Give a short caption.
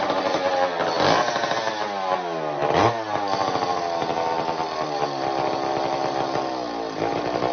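Old yellow McCulloch two-stroke chainsaw being pull-started: a first pull and a few short sputters.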